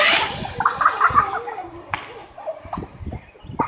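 A child's loud laughter fades out in the first half second. Then come quieter children's voices calling out at a distance, with a few sharp knocks in between.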